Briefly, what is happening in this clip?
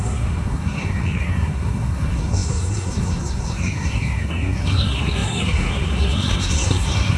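Several songbirds singing and calling outdoors over a steady low background rumble.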